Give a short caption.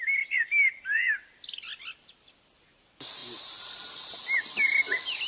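Wild birds chirping in short calls over a steady, high-pitched insect drone, in several abruptly spliced pieces of forest ambience.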